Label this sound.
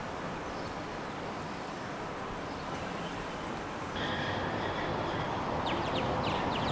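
traffic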